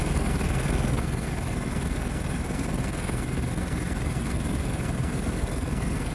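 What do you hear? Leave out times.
Helicopter cabin noise heard from inside during flight: a loud, steady rush of rotor and engine noise.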